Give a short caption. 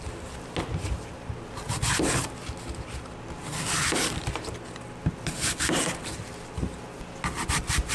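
A kitchen knife cutting an apple on a cutting board.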